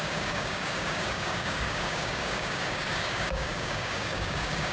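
Steady hiss with one sharp click about three and a half seconds in, from hand work on the cylinder and piston of a Husqvarna K1270 concrete saw's engine.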